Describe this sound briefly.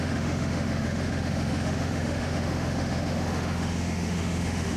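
Diesel engine of a BMP infantry fighting vehicle idling steadily with a deep, even rumble, heard from on top of the hull.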